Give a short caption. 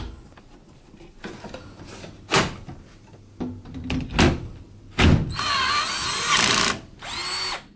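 Washing machine panels and the detergent drawer being pushed and clicked into place, a series of separate knocks and clunks.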